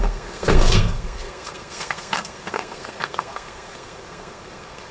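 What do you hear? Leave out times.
Handling sounds inside a vehicle's small load area.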